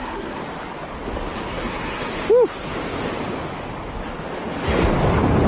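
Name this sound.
surf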